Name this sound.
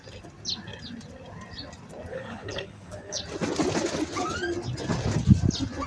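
crow wings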